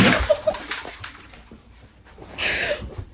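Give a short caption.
A pet scrambling and leaping about a room.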